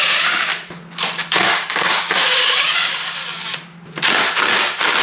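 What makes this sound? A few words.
impact wrench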